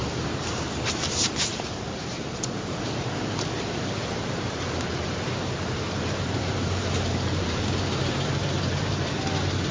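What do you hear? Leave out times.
Steady rushing noise of a river in flood, with wind on the microphone.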